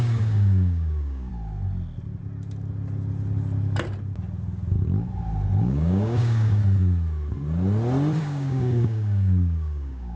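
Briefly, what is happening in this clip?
Toyota Aygo's 998 cc three-cylinder engine through a sport exhaust, heard at the tailpipe while accelerating, its pitch climbing with the revs and dropping at two gear changes.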